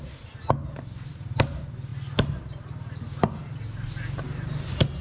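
Butcher's cleaver chopping goat meat on a wooden chopping block: six sharp chops, roughly a second apart.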